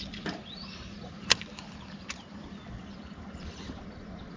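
Baitcasting reel being wound in during a lure retrieve, with a few short clicks, the sharpest about one and a half seconds in, over a faint steady low hum.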